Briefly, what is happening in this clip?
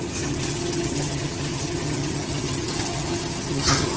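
Freshly added chopped vegetables (cabbage, green beans, carrot, tomato and green chilli) sizzling steadily in hot oil in a metal kadai, stirred with a flat metal spatula that scrapes the pan.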